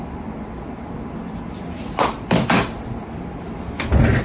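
Small hard objects being handled: two sharp knocks about half a second apart, then a softer, duller thud.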